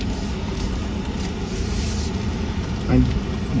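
Ford F-150 pickup driving on a sandy dirt road, heard from inside the cab: a steady low rumble of engine and tyre noise.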